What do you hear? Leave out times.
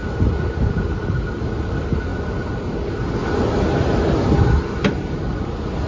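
A 2009 Mercedes GL450's V8 idling quietly under a low rumble of wind on the microphone.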